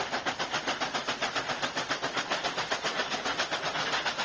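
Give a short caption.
Two double-headed steam locomotives, NSW 36 class 4-6-0 No. 3642 and 59 class 2-8-2 No. 5910, working hard up a steep grade with fast, continuous exhaust beats.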